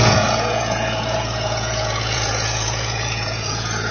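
Fiat tractor's diesel engine running steadily as it pulls a ridger through the soil. The sound drops in level about half a second in.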